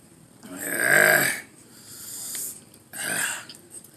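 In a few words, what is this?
burp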